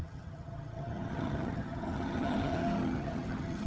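Car engine idling in park and then revved, its pitch rising and falling again around the middle.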